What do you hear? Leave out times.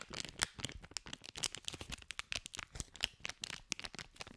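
A small printed paper packet wrapper being crinkled, rubbed and scratched by fingers very close to a microphone. It makes a dense, irregular run of sharp crackles and clicks.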